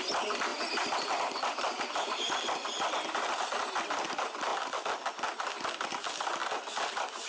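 Aerial fireworks shells bursting in rapid succession: a continuous barrage of sharp bangs and crackles, several each second, with little deep boom.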